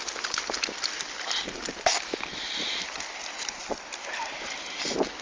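Nylon fishing keepnet being gathered up by hand: soft rustling of the mesh and its rings with scattered light clicks, one sharper click about two seconds in.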